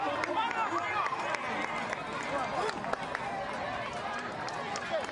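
Crowd of football spectators shouting and calling over one another, many voices at once, as the players celebrate a goal.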